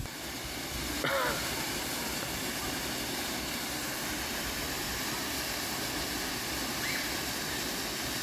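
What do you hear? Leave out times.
Steady rush of a small waterfall pouring into a rock pool.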